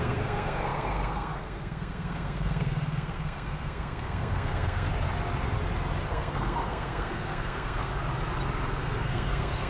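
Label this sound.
fabric handling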